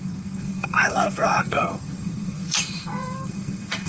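A man whispering softly to a tabby cat, then a click and a brief, faint meow from the cat about three seconds in, over a low steady hum.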